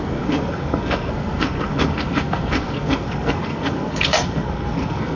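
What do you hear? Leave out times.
Jjajangmyeon noodles being slurped, with wet chewing and smacking clicks between the slurps.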